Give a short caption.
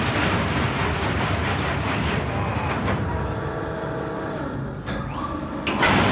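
Heavy underground mining machinery running with a loud, steady mechanical clatter.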